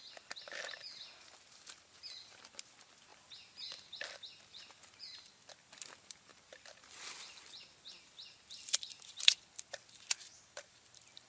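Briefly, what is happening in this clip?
Food preparation sounds: scattered taps, rustling and crunching.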